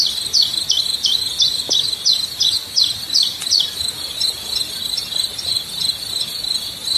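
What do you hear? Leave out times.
Crickets chirping in a grassy meadow: a steady high-pitched trill.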